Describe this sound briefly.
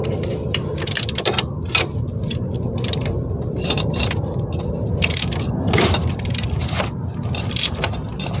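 Socket ratchet clicking in quick runs as it is swung back and forth on a nut at the bracket of a car's front strut assembly, with a few louder knocks of metal on metal.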